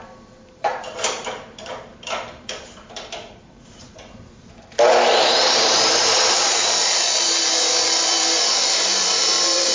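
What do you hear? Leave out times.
A metal chop saw cutting steel tubing: first a series of knocks and clanks as the steel is set and clamped in the saw.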